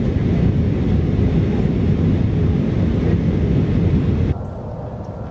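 Steady, deep cabin rumble of a jet airliner in flight, heard from inside the cabin at a window seat. Near the end it cuts off abruptly to a much quieter outdoor background.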